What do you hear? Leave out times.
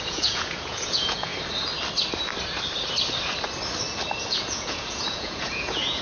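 Many songbirds singing together in a morning chorus, a dense run of short chirps and trills, over a steady low background rumble.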